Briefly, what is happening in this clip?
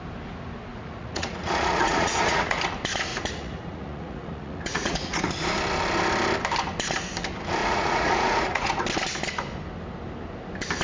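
HAMS MHA-JBL100-J automatic belt-loop attaching machine stitching belt loops onto a denim jeans waistband.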